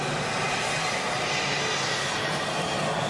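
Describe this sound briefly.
Engines of taxiing F-16 fighter jets: a steady high turbine whine over a rushing jet noise.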